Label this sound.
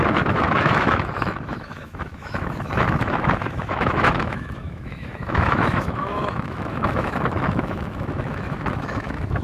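wind noise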